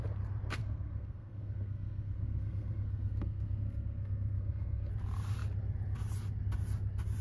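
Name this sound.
paintbrush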